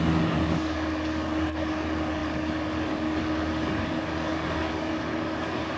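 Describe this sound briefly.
Engine of a heavy machine running steadily.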